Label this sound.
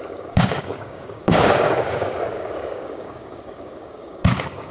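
fireworks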